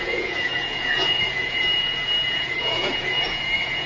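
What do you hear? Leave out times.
Cardboard box flaps, foam packing and plastic wrapping being handled, with irregular rustling and crinkling.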